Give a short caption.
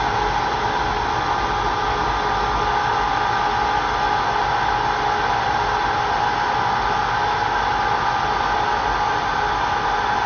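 Automatic BGA rework station (IC mounting machine) running its heating cycle: a steady rush of air from its hot-air heaters and fans, with a constant hum tone in it, while it steps through its set temperatures to melt the solder under a motherboard IC.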